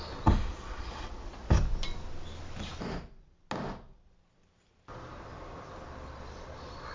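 Steel linear bushing being knocked and pressed into a hole in a hardwood block: two sharp knocks about a second apart, then a lighter tap, followed by a low steady room hum.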